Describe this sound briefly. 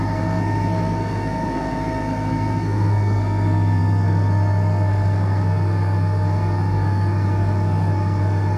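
Clark CGP 25 forklift's LPG engine running.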